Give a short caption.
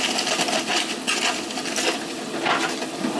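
Kitchen tap running steadily into a stainless steel sink, with scattered knocks and clicks as produce and a knife are handled.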